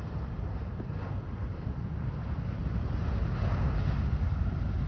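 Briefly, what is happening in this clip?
Jet airliner coming in to land.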